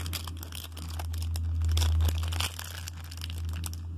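Thin clear plastic wrapping crinkling as it is handled, a run of small scattered crackles over a low steady hum.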